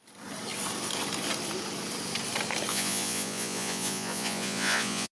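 Outdoor ambience: a steady hiss with scattered light rustles and ticks, like a small macaque's feet on dry leaves and gravel. The sound cuts out briefly just before the end.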